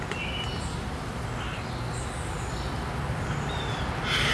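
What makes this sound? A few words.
bird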